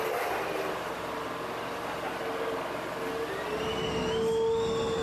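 Typhoon wind whistling through a building: a steady, shrill whistle and a higher tone that rises and falls, over a constant roar of wind, growing louder about four and a half seconds in.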